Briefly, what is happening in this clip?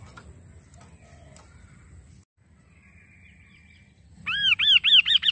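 Kaso-kaso (chestnut-capped babbler) singing.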